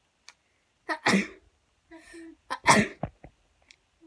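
A person sneezing twice, the second sneeze about a second and a half after the first.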